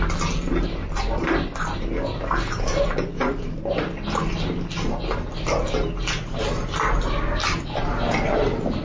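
Wet mouth sounds of eating chicken feet in curry: sucking, smacking and chewing, with many short squelches and clicks at an uneven pace.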